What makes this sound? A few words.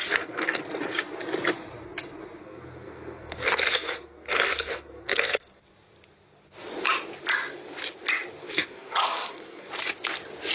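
slime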